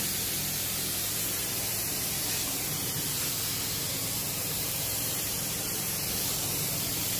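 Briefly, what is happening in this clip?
Carpet-cleaning extraction wand worked in strokes across the carpet: a steady hiss of spray and suction over a low, even machine hum.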